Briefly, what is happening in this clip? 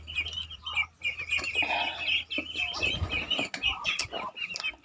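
Young ducklings peeping continuously in a dense, high-pitched chorus of rapid chirps, with a few sharp taps among them.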